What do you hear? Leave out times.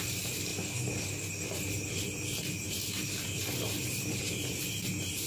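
Dyed gym chalk block crumbled and crushed by hand: scattered small crunches and crackles as pieces break off and fall onto loose powder. The block was dyed but not completely dried.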